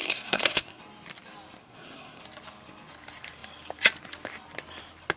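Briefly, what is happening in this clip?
Light handling noises from working open a collectible oil-can package by hand.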